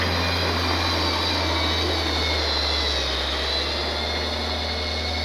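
Propane forklift's engine running steadily close by, a deep hum with a high, slightly wavering whine over it.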